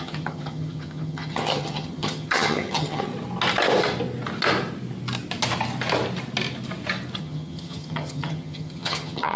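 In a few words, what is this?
scissors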